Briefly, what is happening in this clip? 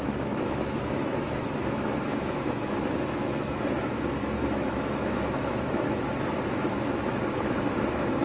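A 2002 Bard 3-ton wall-hung heat pump running steadily in cooling mode: a low compressor hum under the rush of air from the condenser fan, holding an even level throughout.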